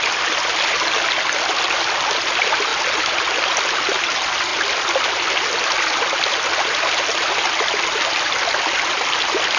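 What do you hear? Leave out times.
Forest stream flowing, a steady, unbroken rush of running water.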